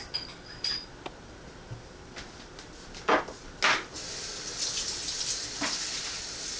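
Dishes knocking together twice at a kitchen sink, then the kitchen tap running for about three seconds.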